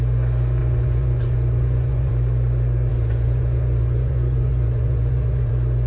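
Steady low electrical hum with no stitching, and faint handling sounds as canvas is turned by hand.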